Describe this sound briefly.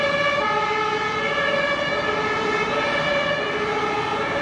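German two-tone fire-engine sirens sounding together, several of them at once, each alternating between a high and a low note and out of step with the others, over the rumble of truck engines and traffic.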